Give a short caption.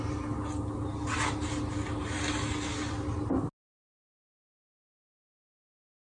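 A paper bag of flour being opened and handled.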